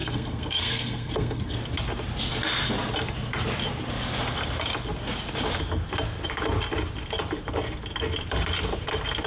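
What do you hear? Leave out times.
Hand socket ratchet clicking in short runs as it turns bolts in, with small metallic knocks from handling the tool and parts.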